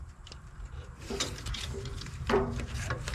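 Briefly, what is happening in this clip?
Hand tools working the spark plugs out of an old Ford 8N tractor engine: scattered metal clicks and clinks of a wrench on the plugs.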